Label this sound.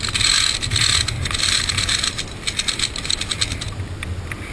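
carabiner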